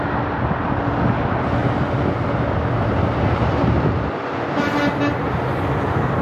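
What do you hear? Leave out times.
Steady interstate traffic noise as a tractor-trailer and cars run along the highway below, the truck's engine and tyres giving a continuous hum.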